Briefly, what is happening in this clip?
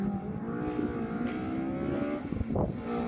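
Ford Escort Mk2 RS rally car driven hard.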